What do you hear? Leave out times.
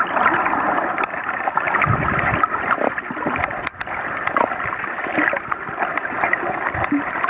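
Underwater sound picked up by a camera below the surface.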